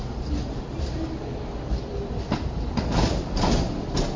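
Hong Kong Light Rail car passing close by at low speed, its wheels knocking over the points and rail joints, with the knocks coming in a run during the second half over a steady rumble.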